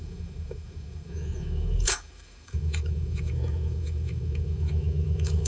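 A Nikon DSLR's shutter and mirror close with one sharp click about one and a half seconds in, ending a five-second exposure. Under it runs a low, steady hum.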